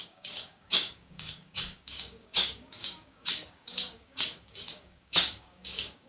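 Steel scraper drawn repeatedly along a ferrocerium fire-steel rod: short scraping strokes about two a second, alternating louder and softer.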